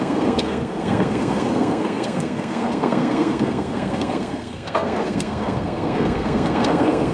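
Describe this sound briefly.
Mountain bike ridden down a dry, loose dirt trail: the tyres rumble over the dirt, with knocks and rattles from the bike over bumps and wind rushing over the camera microphone.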